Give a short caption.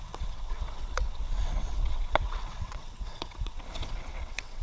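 Water rippling and splashing around a small inflatable dinghy drifting down a shallow brook, with a heavy rumble of wind on the microphone. Scattered short clicks and knocks run through it.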